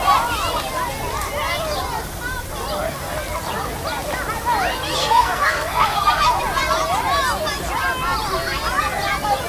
Brooklyn Pool
Public Pool Brooklyn, NY (Fort Greene USA 94 degrees farenheit
Brooklyn, NY, USA, 19 July 2010, ~00:00